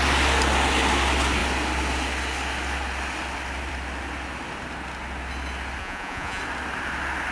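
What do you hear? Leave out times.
Road traffic passing, vehicles swelling up and fading away one after another over a low hum.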